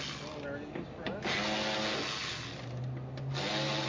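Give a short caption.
Right-angle power drill spinning out T15 Torx fender liner screws.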